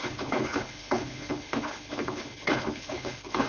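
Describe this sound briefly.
Plastic spatula stirring and scraping thick tomato-onion masala in a nonstick kadai.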